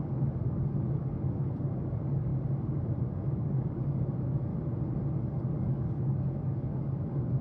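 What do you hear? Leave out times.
Steady cabin noise inside a Boeing 737 MAX airliner in flight: a low, even hum under a rushing hiss.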